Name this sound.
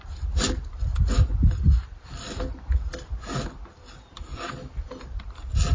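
woodworking tool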